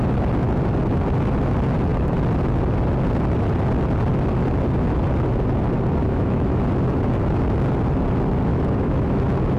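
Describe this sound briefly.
Motorcycle cruising at steady motorway speed: a constant engine hum under a rush of wind and tyre noise, with no change in revs.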